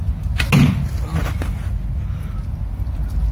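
A bow shot: one sharp snap of the bowstring releasing an arrow, a little over half a second in.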